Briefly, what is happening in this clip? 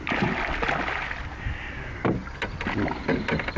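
Water splashing and sloshing beside a small boat as a big hooked bowfin thrashes at the surface. A string of sharp knocks follows.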